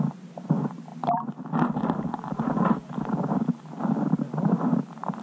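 Muffled underwater rumbling and irregular knocks picked up by an underwater camera beneath the ice, with one sharper click about a second in.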